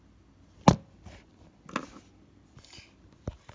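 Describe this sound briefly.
Plastic toy animal figures being handled and knocked together, giving a few scattered clicks and knocks.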